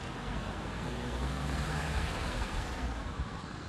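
Cars driving past close by: engine and tyre noise that swells to a peak about two seconds in, then eases as they move off.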